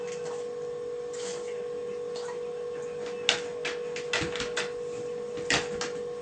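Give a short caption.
A steady hum at one pitch with a fainter overtone.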